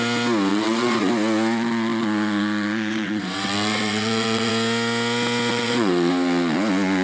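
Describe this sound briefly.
KTM motocross bike engine revving hard, its pitch climbing and dropping back again and again as the rider accelerates, shifts and rolls off.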